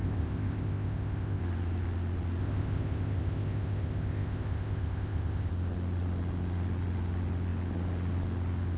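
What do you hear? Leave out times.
Robinson R22 helicopter in cruise flight: a loud, steady low drone of rotor and engine with an even rush of air over it, unchanging throughout.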